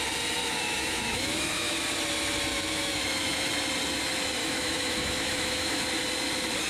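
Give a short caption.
Battery drill running under load, its bit cutting a hole through a car's interior door panel. The motor's whine wavers and shifts in pitch as the pressure on the bit changes.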